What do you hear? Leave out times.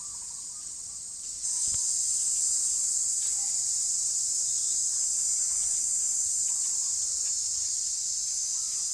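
A steady, high-pitched insect chorus drones without a break.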